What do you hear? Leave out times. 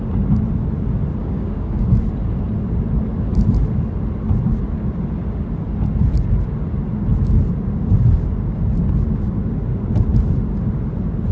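Car driving along city streets, heard from inside the cabin: a steady low rumble of engine and road noise, with a few faint scattered clicks.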